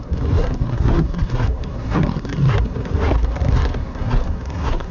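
Footsteps crunching through fresh snow at a steady walking pace, about two steps a second, with wind buffeting the microphone as a low rumble.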